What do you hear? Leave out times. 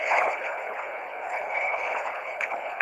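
Double-bladed kayak paddle stroking through seawater: a steady watery splashing and rushing, with scattered sharp clicks and knocks.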